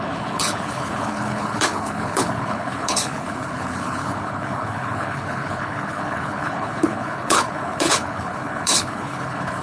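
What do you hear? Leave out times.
A metal spatula scrapes and clinks against an electric wok as Chinese kale is stir-fried, giving about twenty irregular sharp knocks over a steady frying sizzle.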